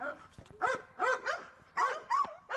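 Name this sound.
dog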